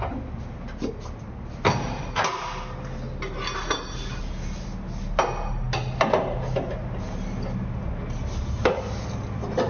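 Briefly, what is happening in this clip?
Metal tyre lever knocking and clinking against a motorcycle wheel rim on a tyre-changing machine as a tyre is worked off and a new one fitted, in irregular sharp knocks. A low steady hum runs beneath.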